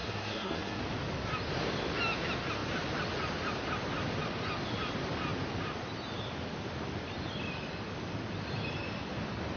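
Steady rush of sea waves on the shore mixed with wind on the microphone. A bird calls in a quick run of short repeated notes about a second in, with a few more calls later.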